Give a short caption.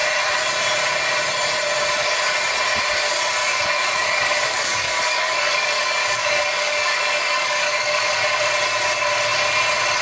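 A tile saw cutting through a fossilized lightning whelk shell. It is a steady, loud whine with a grinding hiss as the blade is pushed slowly through the stone-filled shell.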